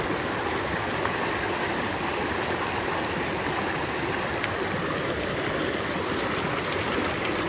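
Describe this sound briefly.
Shallow glacier-runoff stream rushing steadily over a rocky cobble bed.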